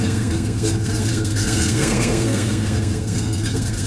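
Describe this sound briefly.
Small-block 350 V8 with headers and true dual exhaust, running steadily out of the dual tailpipes. It sounds plenty healthy.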